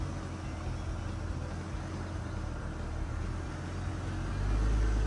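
Jeep Cherokee XJ engine running low and steady as the Jeep creeps forward on the brake over rough dirt, the rumble growing louder near the end as it comes closer.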